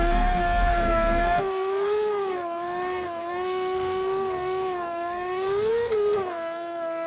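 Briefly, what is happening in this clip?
Formula One car's engine held at high revs while its rear tyres spin against a pull. The pitch wavers up and down, with abrupt jumps where the shots change.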